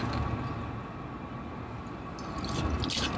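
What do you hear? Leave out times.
Car cabin sounds: a few small clicks and rubs from handling.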